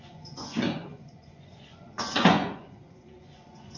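Hands rubbing a ghee-and-flour bait mix in a stainless steel bowl, working the ghee lumps into the flour between the palms. Two rubbing swishes, one about a second in and a louder one about two and a half seconds in.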